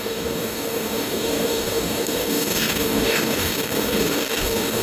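Lift-TIG welding arc on thin sheet steel, struck with a click about two seconds in and then hissing faintly for about two seconds as a short stitch weld is laid, over a steady faint hum.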